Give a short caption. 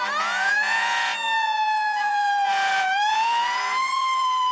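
Several fire engine sirens sounding at once, their overlapping wails rising and falling.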